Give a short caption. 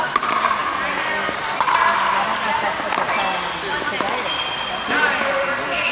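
Pickleball paddles hitting a hard plastic ball.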